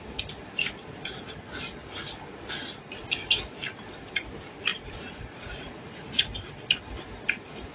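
Close-up eating sounds: chewing with irregular crisp clicks and smacks as grilled bird is bitten and eaten by hand, one sharper click about two-thirds of the way through.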